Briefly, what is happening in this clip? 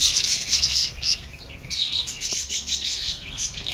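A flock of budgerigars chattering together: dense, rapid twittering and warbling from many birds at once, thinning briefly a few times.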